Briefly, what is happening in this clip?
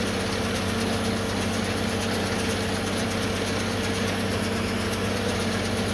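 John Deere tractor's diesel engine running steadily under load, driving a PTO baler as it picks up a windrow of canary grass.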